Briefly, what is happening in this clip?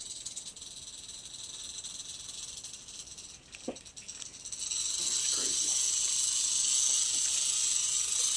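Eastern diamondback rattlesnake rattling its tail.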